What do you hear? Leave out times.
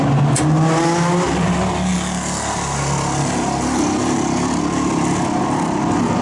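GT3 race car engines running at idle, with a few brief rises in revs.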